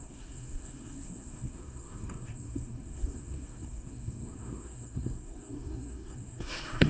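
Insects chirring steadily in one high-pitched band, with a few footsteps on the trail near the end.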